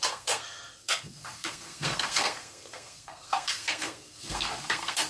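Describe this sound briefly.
Scattered knocks and rustling as a large reticulated python is lifted out of its wooden vivarium, its body sliding over the paper lining and bumping against the enclosure.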